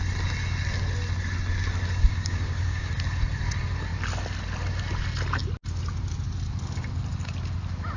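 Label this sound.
bird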